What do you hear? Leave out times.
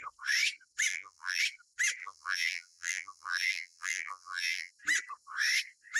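Taiwan bamboo partridge calling.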